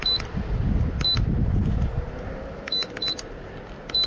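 Keypress beeps from a Suzuki C10 multifunction gauge: about six short, high beeps at irregular intervals as its menu buttons are pressed to set the fuel-tank capacity, over a low rumble in the first two seconds or so.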